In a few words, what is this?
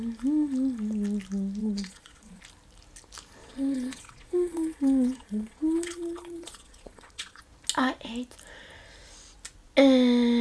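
humming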